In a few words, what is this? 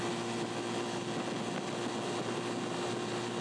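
motorcycle engine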